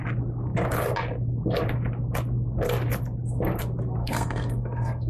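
A metal spoon scraping and scooping the seeds and stringy fibre out of a halved pie pumpkin, in a run of irregular scrapes.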